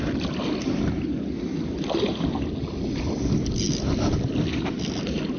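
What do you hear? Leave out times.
Steady low rumble of wind on the microphone, with scattered faint clicks and rustles from the camera being moved.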